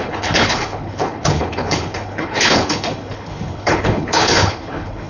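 Irregular knocks and clatters from handling in a plastic dog-bathing tub, about half a dozen, the loudest pair near the end.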